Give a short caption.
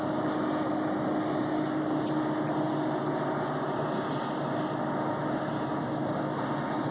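Diesel locomotives of a Burlington Northern coal train running, a steady engine drone with a constant hum and no sudden sounds.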